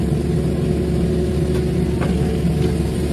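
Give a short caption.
Mini excavator's diesel engine running steadily under hydraulic load as it digs and loads dirt into a dump truck, with a few faint knocks now and then.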